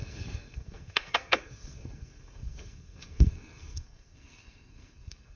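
Scattered clicks and knocks, with one louder, deeper thump about three seconds in.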